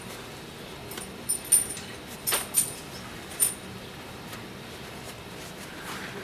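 A handful of light, sharp metallic clicks and clinks, bunched in the first half, from a small metal carburetor part being handled and wiped clean with a paper shop towel.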